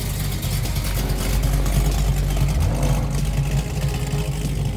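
Late-1960s Ford Mustang fastback's engine revving as the car pulls away, loud, with the pitch rising about three seconds in.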